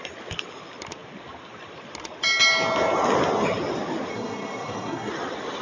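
Wind and water rushing on a boat at sea, with a few light clicks. About two seconds in, the rush suddenly gets much louder, with a brief pitched hum over it that fades within about a second and a half.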